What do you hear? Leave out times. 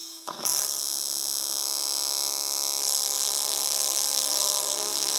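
TIG welding arc buzzing steadily on aluminium, AC current, as the corners of a small folded aluminium housing are welded. It comes in two long runs.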